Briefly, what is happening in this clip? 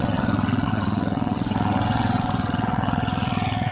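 Massey Ferguson 14 garden tractor's single-cylinder Kohler engine running steadily, freshly rebuilt.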